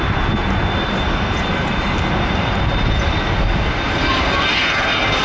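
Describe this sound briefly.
Turbofan engines of a Bombardier CRJ regional jet running at takeoff power during the takeoff roll.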